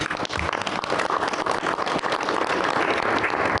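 An audience applauding, with many hands clapping in a dense patter that starts at once and stops just before the end.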